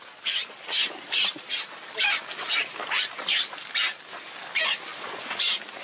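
Infant macaque crying in short, high-pitched screams, about two a second, a distress call as its mother drags it over the ground.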